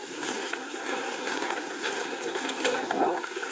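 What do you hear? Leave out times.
A mountain bike rolling fast down a dirt singletrack: steady tyre and trail noise with frequent small rattles and clacks from the bike over bumps and roots.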